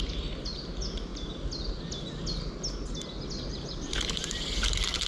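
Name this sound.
bird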